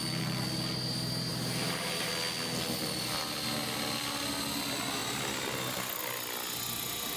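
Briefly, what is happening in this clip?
Radio-controlled model helicopter flying: a steady high whine from the motor and rotor head over the whir of the spinning blades, the pitch shifting as it manoeuvres and comes down low.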